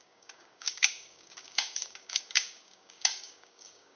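Airsoft gunfire in single shots: about eight sharp cracks over four seconds, some coming in quick pairs.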